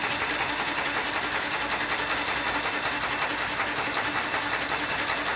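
Industrial roller-and-conveyor machine running steadily: a fast, even mechanical clatter over a continuous hum.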